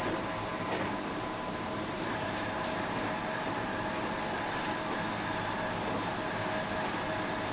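JR West 221 series electric train running along the line, heard from inside at the front: steady rail and running noise with a constant hum.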